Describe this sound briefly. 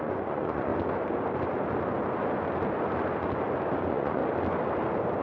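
Wind rushing and buffeting over the microphone of a handlebar-mounted camera on a bicycle descending at about 40–45 mph. The noise is loud and steady throughout.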